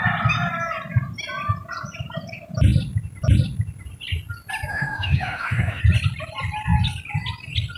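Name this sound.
engine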